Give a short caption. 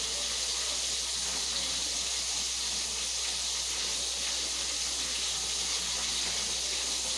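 A steady hiss, even and unbroken, with a few faint clicks scattered through it.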